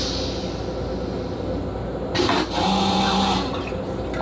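Railcar restroom toilet flushing: a short, loud rush as the bowl empties about halfway through, followed by a brief steady hum, over the steady rumble of the train.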